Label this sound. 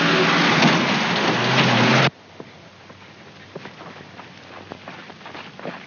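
engine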